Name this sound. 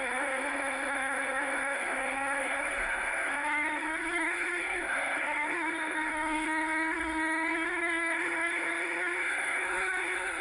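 motorcycle engine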